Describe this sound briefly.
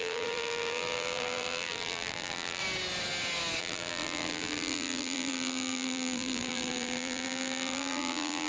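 Sport motorcycle engine running hard on track, heard from an onboard camera over steady wind rush.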